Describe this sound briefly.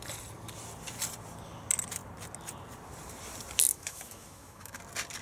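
Scattered light metallic clicks and clinks of screws and driver bits being handled on a wooden workbench, and the keyless chuck of a cordless drill being turned by hand.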